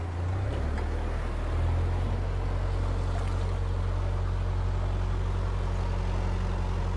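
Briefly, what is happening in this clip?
A narrowboat's diesel engine running at low revs while the boat is manoeuvred into a canal lock.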